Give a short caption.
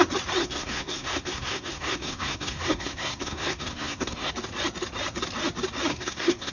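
Bow saw cutting by hand through a thin, bone-dry standing dead tree trunk, in quick, steady back-and-forth strokes.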